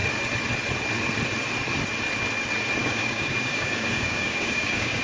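A steady low hum and hiss with a constant high-pitched whine over it, like a running machine or fan.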